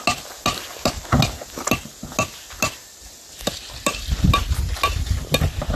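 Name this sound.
tapping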